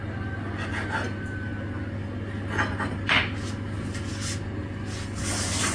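Kitchen knife cutting a rolled dough log on a wooden cutting board: soft scrapes of the blade, then a sharp knock of the knife on the board about three seconds in. Near the end comes a rubbing slide as the board is shifted across the plastic tablecloth.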